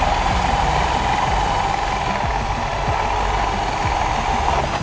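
Cordless drill with a small hole saw boring through a plastic side-mirror housing, the motor running at a steady speed, then winding down and stopping just before the end.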